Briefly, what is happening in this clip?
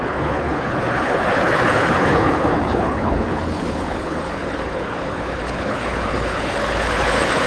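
Street traffic: two cars pass one after the other.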